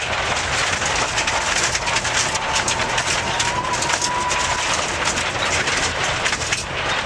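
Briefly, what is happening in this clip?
Rally car driven hard on a gravel stage, heard from inside the cabin: a steady din of engine, drivetrain and tyres, with loose stones constantly pinging and rattling against the underbody.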